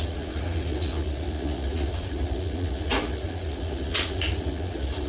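A few faint, spaced metal clicks as a plane iron is set in a honing guide and adjusted to its angle, over a low steady hum.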